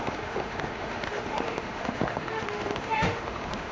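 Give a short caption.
Outdoor street sound as police walk a detained man into a building: footsteps of several people, faint scattered voices and many sharp clicks.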